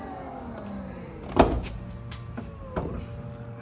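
Power liftgate of a 2023 Honda CR-V Hybrid closing: its electric motor whines steadily, slowly falling in pitch. There is a loud thump about one and a half seconds in and a smaller click near three seconds.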